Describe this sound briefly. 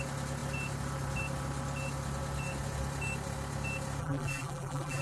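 Kubota DC68G Harvest King combine harvester's diesel engine running steadily.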